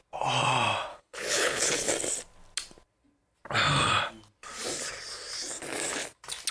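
A man sighing and groaning in pain, several heavy breaths pushed out through the mouth, two of them voiced as low groans, from the burn of an extremely hot chili gummy bear.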